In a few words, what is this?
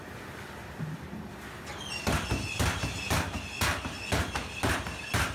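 tea machine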